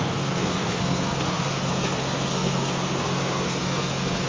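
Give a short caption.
Recorded gentle rain, an even steady hiss without change, layered with a steady low hum of added tones, the binaural-beat frequencies of the track.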